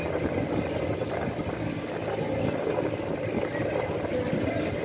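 Small motorboat's engine running steadily as the boat cruises along.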